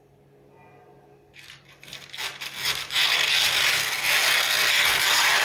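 Scissors cutting through a sheet of baking paper: a steady, dry hissing slice that starts about one and a half seconds in and gets louder.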